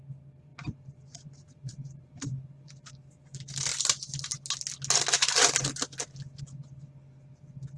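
Foil wrapper of a hockey card pack torn open in two rips near the middle, the second a little longer, among light clicks and rustles of cards being handled.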